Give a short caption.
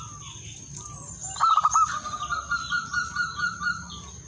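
Male zebra dove cooing its territorial call to a rival.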